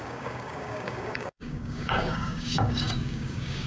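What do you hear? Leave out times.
Steady sizzling hiss from a just-baked pizza in a hot oven. After a cut, a few knocks from the metal pizza pan on a wooden board.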